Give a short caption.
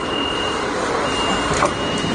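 Bombardier Flexity Swift tram running past on ballasted track.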